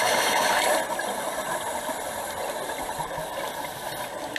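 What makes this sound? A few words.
water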